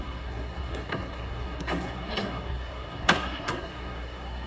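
A series of short, sharp clicks and knocks from hands working cable and trim at the top edge of a car's raised tailgate. The loudest click comes about three seconds in, over a steady low hum.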